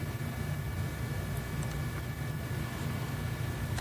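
Steady low electrical hum with a faint high whine, the background noise of the recording setup, with a few faint clicks near the middle.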